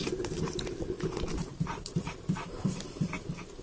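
A round hand-held stone rocked and rubbed on a flat stone slab, crushing chillies and tomatoes into a wet chutney. After a few scattered clicks, the strokes settle into a steady rhythm of about three a second.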